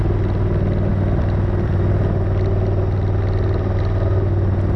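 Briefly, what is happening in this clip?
Suzuki Intruder 1400's V-twin engine running under way.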